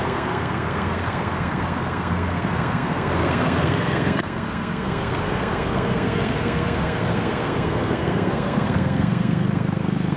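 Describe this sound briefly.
Expressway traffic: heavy trucks and cars passing, with truck engines running low and a steady rush of tyre noise.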